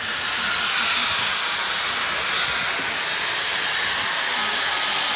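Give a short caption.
An ice sculptor's handheld electric power tool running against a block of ice.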